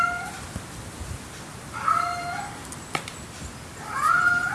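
Tabby cat meowing faintly: three short meows about two seconds apart, with a faint click between the second and third.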